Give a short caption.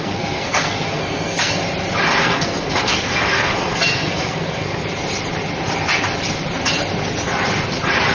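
Feeder of an automatic thick-film screen printing machine running: a steady machine hum with frequent sharp clicks and short hisses as the loader takes substrates from the rotary magazine and sets them on the conveyor.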